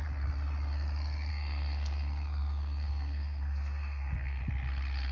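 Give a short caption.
IMT 5136 turbo tractor's diesel engine running steadily while it pulls a disc harrow.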